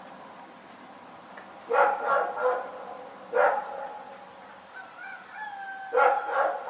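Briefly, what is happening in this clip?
A dog barking repeatedly.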